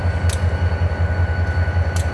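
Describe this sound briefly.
Susquehanna (NYSW) diesel-electric locomotive running at low throttle as it moves slowly along the track: a steady low engine rumble with a faint steady whine above it, and a few brief high clicks.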